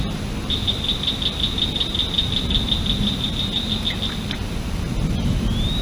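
Insect calling in a cricket-like trill: quick pulses at one high pitch, about six a second, that stop about four and a half seconds in. A short rising whistle follows near the end.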